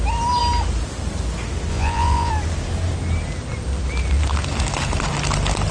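A stray cat meowing: two clear meows about a second and a half apart, each rising then falling in pitch, followed by a couple of fainter short mews. A few sharp clicks sound near the end.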